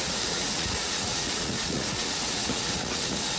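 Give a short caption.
GWR 56xx class 0-6-2 tank engine working a train.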